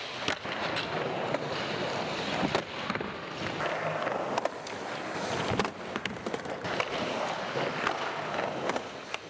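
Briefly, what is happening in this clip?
Skateboard wheels rolling over the ramps, broken by sharp clacks of the board hitting the ramp surface.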